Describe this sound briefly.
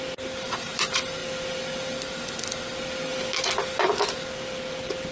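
Hand-plane parts clinking as they are handled.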